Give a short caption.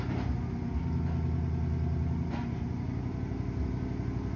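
Engine of an International log truck running steadily while its knuckle-boom log loader works.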